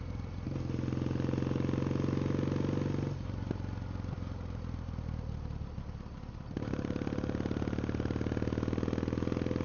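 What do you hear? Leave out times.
Kawasaki W1 Special vertical-twin motorcycle engine and exhaust under way. It pulls hard several times with a slowly rising pitch, and between pulls it drops back to a quieter, steadier run on a closed throttle.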